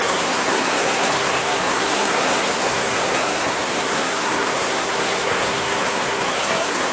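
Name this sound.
rain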